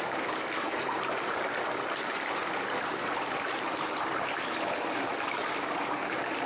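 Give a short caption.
Dry ice bubbling steadily in water in a cauldron, a continuous fizzing with many small pops as it gives off fog.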